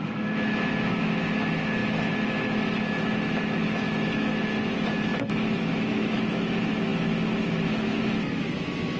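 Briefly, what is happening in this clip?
Tractor engine running steadily under load while pulling a grain cart beside a combine harvesting corn: a steady hum with several held tones.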